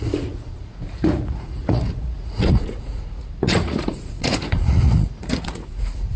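Footsteps crunching on a path of loose limestone rubble, one step roughly every three quarters of a second, starting about a second in.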